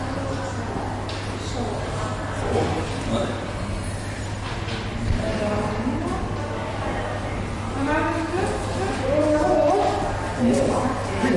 hospital hallway waiting room
Field recording in the waiting room in a hospital hallway.
waiting, ambiance, ambience, field-recording, people, chatter, waiting-room, hospital, hallway, voices, room